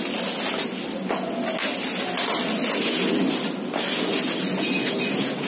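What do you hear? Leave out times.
Thin clear plastic shrink-wrap being pulled off a cardboard box, crinkling and crackling irregularly with many sharp clicks.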